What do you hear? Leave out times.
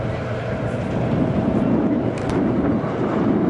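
Wind rumbling on the camcorder's microphone in gusts, over a steady low hum.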